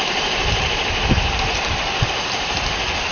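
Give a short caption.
A large-scale model train running past: BNSF diesel locomotives pulling a string of tank cars, with a steady mechanical rumble that is loudest as the locomotives go by and eases off as the tank cars follow.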